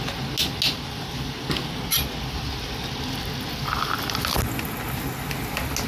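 Soda water poured into a glass of ice, orange juice and mint: a few light clicks of handling, then the pour about four seconds in, with the sharpest click as it starts, and faint fizzing crackle as the drink foams up.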